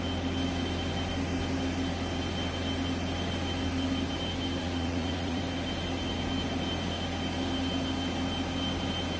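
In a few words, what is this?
transporter engine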